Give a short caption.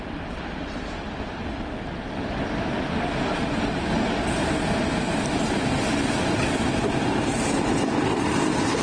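ČD class 163 electric locomotive arriving with its train of coaches.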